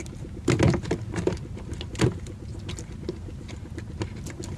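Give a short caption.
Scattered light clicks, taps and rustles from a fishing handline, its hooks and a freshly caught round scad being handled in a small outrigger boat.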